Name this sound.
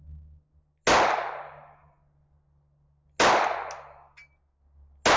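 pistol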